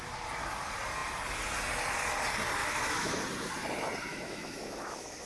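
A vehicle passing by: a rushing noise that swells to its loudest about two and a half seconds in, then fades away.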